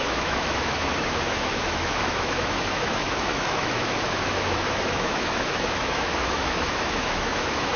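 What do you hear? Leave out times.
Steady, even rushing of aquarium water circulation, unchanging in level with no splashes or clicks standing out.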